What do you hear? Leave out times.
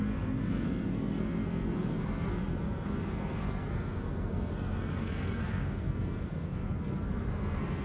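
Road traffic.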